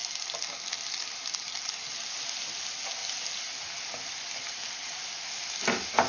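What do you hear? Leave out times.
Sliced onions sizzling in hot olive oil in a frying pan, a steady hiss broken by a few sharp taps of a utensil against the pan.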